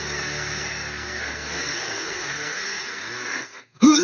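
Long steady hiss of an asthma inhaler being puffed and breathed in. It cuts off suddenly just before the end, and a short gliding vocal sound follows.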